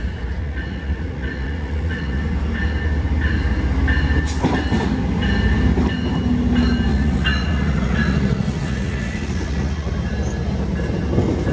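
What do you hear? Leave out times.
MBTA HSP46 diesel locomotive passing, its engine running heavily under steady high tones.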